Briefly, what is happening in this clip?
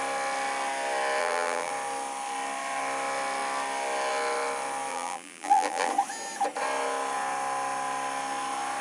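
CNC milling machine's axis drive motors running with a steady whine as the table moves a touch probe through an automatic hole-centre-finding routine.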